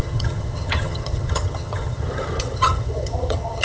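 Small irregular metal clicks and ticks of a long screwdriver working the ejector screw inside the receiver of a Smith & Wesson 916A pump shotgun, with one sharper click near the end.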